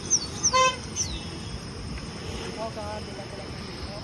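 A steady low rush from the swollen, flooding river under a high, even insect drone. In the first second and a half come a few quick whistled chirps falling in pitch and one short, horn-like toot.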